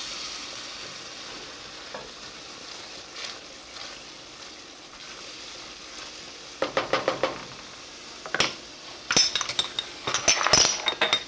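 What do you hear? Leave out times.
Sauce sizzling and bubbling in a stainless steel sauté pan on a gas burner.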